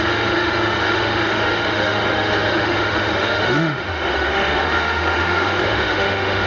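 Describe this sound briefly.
Kawasaki 400cc race bike's engine heard from an onboard camera, ridden at low speed on part throttle.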